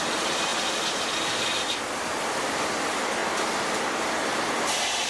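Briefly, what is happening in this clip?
Sawmill circular headsaw sawing a log on the carriage: a dense, steady saw noise.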